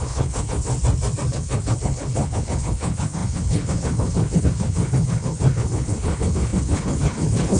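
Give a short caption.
A running engine with a rapid, steady, even pulse and a hiss above it.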